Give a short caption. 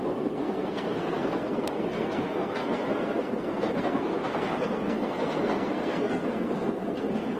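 Heritage passenger carriages of a steam-hauled train rolling past close by, their wheels rumbling and clicking over the rail joints.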